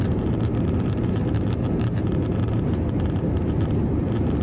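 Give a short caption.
Cabin noise of an Airbus A321-211 rolling on the ground after landing: a steady, dense rumble from its CFM56 engines and the airframe.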